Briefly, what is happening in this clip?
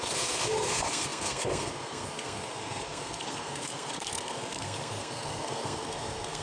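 Pot of water on a stove coming to a simmer: small bubbles ticking and popping in an irregular patter.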